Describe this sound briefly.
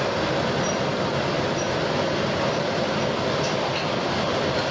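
Vadas deep-frying in a large kadai of hot oil: a steady, dense sizzle of bubbling oil, with a low steady rumble beneath it.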